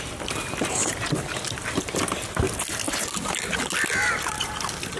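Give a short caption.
Close-up eating sounds of crab being bitten and chewed: shells crunching and cracking between the teeth, heard as irregular sharp crackles.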